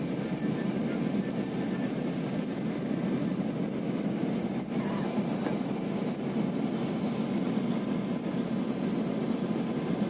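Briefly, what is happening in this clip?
Steady cabin noise inside an intercity coach bus on the move: engine and tyre rumble, even throughout.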